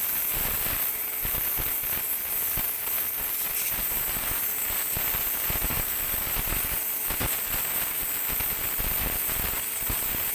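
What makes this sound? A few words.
crackle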